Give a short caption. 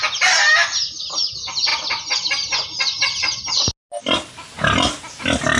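A rooster calls loudly several times, short crows and clucks, over a steady fast ticking in the background.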